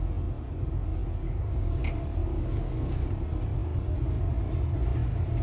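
Steady low rumble of a bus driving, its engine and tyres heard from inside the cabin, with a faint steady whine above it.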